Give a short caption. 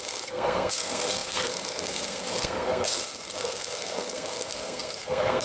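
Electric arc welding on a cracked steel truck axle housing: the arc crackles and sizzles steadily, with several brief breaks.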